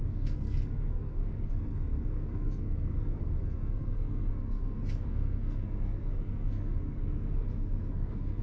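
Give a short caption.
Intercity coach's diesel engine idling while the bus stands still, heard from the driver's seat as a steady low rumble.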